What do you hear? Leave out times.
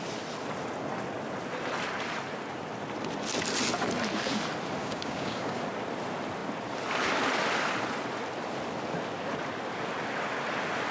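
Sea washing at the shore, a steady hiss of water with several louder surges as waves come in and break.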